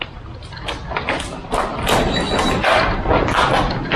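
Walking footsteps on pavement mixed with the knocking rattle of a hand-pulled shopping trolley, about three knocks a second. They start faint and grow louder a little under two seconds in.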